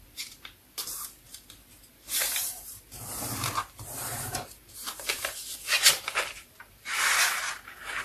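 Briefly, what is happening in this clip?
A sheet of origami paper being folded and creased by hand: irregular rustles and crinkles of the paper, separated by short quiet gaps.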